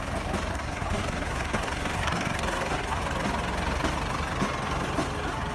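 Farm tractor's diesel engine running steadily at low revs, with faint voices in the background.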